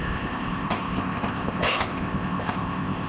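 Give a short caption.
Steady hum of a running air fryer and convection oven fan, with short hissing bursts of cooking spray misted over breaded zucchini.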